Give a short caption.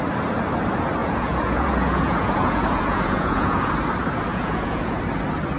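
Road traffic noise: a vehicle passing.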